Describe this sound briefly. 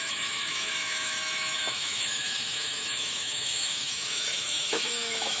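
Steady heavy rain: a loud, even hiss that does not let up.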